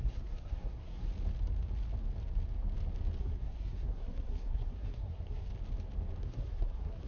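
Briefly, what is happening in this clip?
Steady low rumble of road and engine noise inside a vehicle's cabin cruising at about 80 km/h on a rain-wet highway.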